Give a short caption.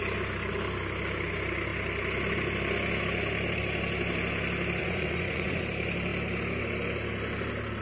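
Sonalika RX 47 4WD tractor's diesel engine running steadily under load as it pulls a five-tine plough through the soil.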